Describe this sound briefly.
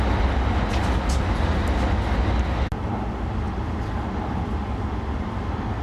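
Steady running noise of a shinkansen heard from inside the passenger cabin, a low rumble with a hiss of travel.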